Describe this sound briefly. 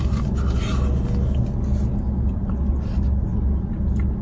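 A low, steady hum in a car cabin, with faint scratchy rustles over it.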